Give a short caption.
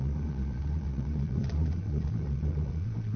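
Amtrak Cascades passenger train running, a loud steady rumble with a low hum, heard from inside the passenger car.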